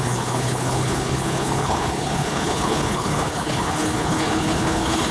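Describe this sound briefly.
A 2011 Subaru WRX's turbocharged flat-four engine under hard acceleration, climbing in pitch several times with drops between for gear changes and braking, over a steady rush of wind and road noise.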